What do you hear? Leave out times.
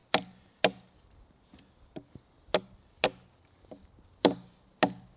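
A heavily modified MOD survival knife chopping into a seasoned, dead-standing log that is getting hard.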